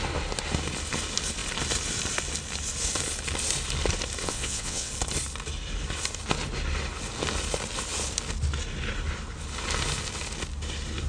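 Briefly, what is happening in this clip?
Dusty reformed blocks of iron oxide powder and cornstarch being crushed and crumbled, a continuous crackling and crunching.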